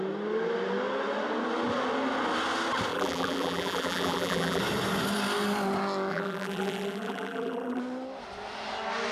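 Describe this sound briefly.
Mitsubishi Lancer Evo IX hill-climb car's turbocharged 2.0-litre four-cylinder engine under hard acceleration. Its pitch climbs and drops again and again as it goes through the gear changes.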